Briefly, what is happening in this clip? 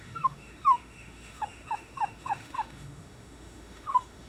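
A bird calling loudly in quick runs of short repeated notes.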